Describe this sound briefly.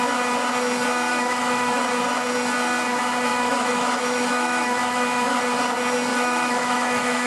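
CNC router spindle running at a steady high speed, a constant whine, while its small end mill engraves lettering into MDF.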